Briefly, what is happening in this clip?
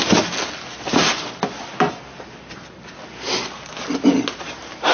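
Unboxing handling noise from a cardboard box, foam packing blocks and plastic bubble wrap: irregular rustling, scraping and light knocks.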